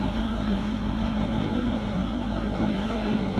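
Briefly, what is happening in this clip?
Suzuki DT3.5 two-stroke outboard motor running steadily, pushing a small boat along.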